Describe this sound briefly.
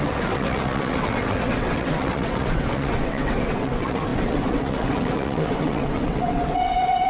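Miniature park railway train running, heard from an open carriage: a steady rumble and clatter of the wheels on the track.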